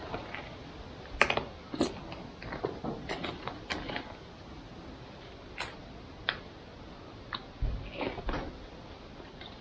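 A long-handled black spoon scraping and clicking inside a foil ready-meal pouch, with the pouch and its cardboard sleeve crinkling. The sounds are faint, scattered clicks and short scrapes, the loudest about one and a half seconds in.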